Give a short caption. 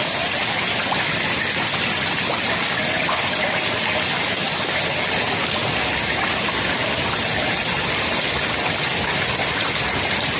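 Steady running, trickling water with a few faint drip-like ticks.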